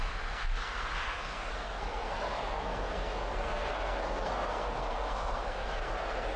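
SpaceX Starship Booster 7's Raptor rocket engines firing in a static fire test: a steady, rushing roar with a deep rumble beneath, wavering in strength.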